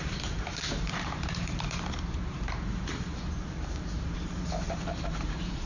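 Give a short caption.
Metal measuring scoop digging into loose black tea leaves in a foil tea bag: scattered small clicks, scrapes and foil crinkles, over a low steady hum.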